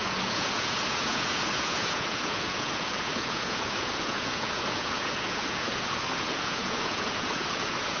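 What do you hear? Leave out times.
Small creek cascading over mossy rocks in a string of little waterfalls: a steady, even rush of splashing water.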